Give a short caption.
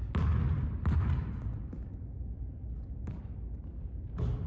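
A basketball bouncing on a hardwood gym court: about ten separate thuds at irregular intervals, each ringing on in the echo of the large hall.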